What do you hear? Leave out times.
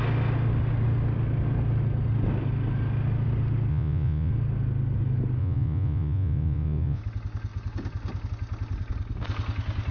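Polaris Sportsman 450 H.O. ATV's single-cylinder engine running steadily while being ridden.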